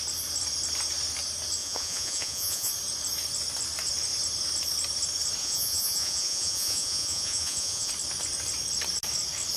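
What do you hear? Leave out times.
Night jungle insect chorus: a steady high-pitched trill of many insects.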